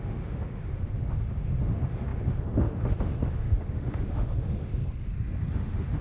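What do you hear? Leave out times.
Wind buffeting the microphone of a camera mounted on the outside of a moving car, a steady low rumble with scattered crackles.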